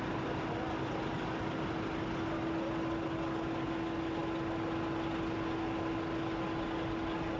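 A steady rushing noise with an unbroken low droning tone under it, level throughout.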